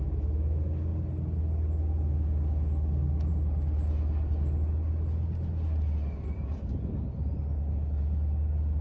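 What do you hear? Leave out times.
A city transit bus heard from inside while riding.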